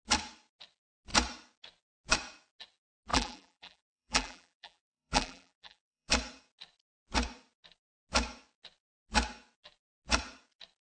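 A clock ticking steadily, one sharp tick each second with a fainter click between them.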